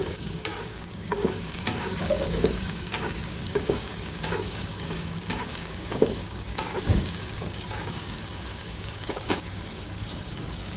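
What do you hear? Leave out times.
Sliced ridge gourd frying in hot oil in a kadhai: a steady sizzle.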